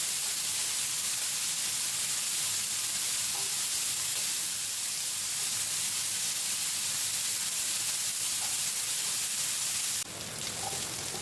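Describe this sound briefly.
Pork belly sizzling in a ridged grill pan, a loud, even frying hiss.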